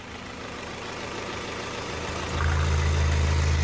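Sports car engine idling with the hood open. A little over halfway through, a louder, deep, steady hum comes in and holds.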